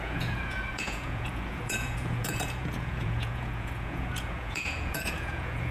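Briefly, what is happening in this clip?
A metal spoon clinking and scraping against a ceramic plate while eating, a dozen or so sharp clinks at irregular intervals.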